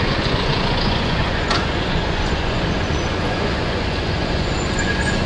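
Steady road and traffic noise heard from a moving e-bike in city traffic, with low rumble and wind on the microphone. A single click about one and a half seconds in.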